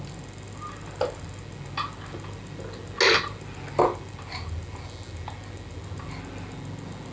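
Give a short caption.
Scattered light clicks and taps from hands working chocolate lollipops on wooden sticks out of a silicone mould, about six in all.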